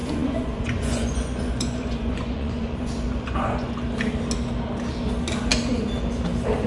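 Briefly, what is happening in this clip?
Someone eating black-bean noodles: slurping and chewing, with metal chopsticks clicking against a ceramic bowl.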